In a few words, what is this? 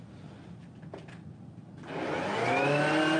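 vacuum cleaner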